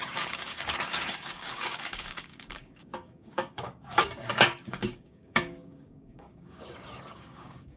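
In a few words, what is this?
baking paper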